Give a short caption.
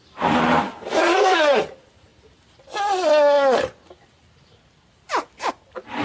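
Elephant calf calling.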